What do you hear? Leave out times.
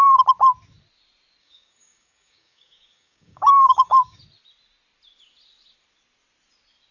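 Zebra dove (perkutut) cooing.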